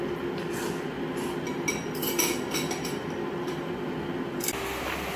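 Light clinks of metal chopsticks and a spoon against a ceramic bowl, over a steady hum. About two-thirds of the way through, the sound changes suddenly to street ambience with a low steady rumble.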